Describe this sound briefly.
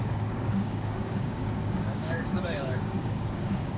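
Tractor engine running steadily under load, heard from inside the cab while it pulls a small square baler through a hay windrow.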